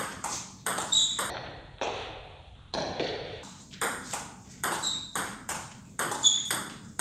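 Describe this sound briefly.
Table tennis rally during chopping practice.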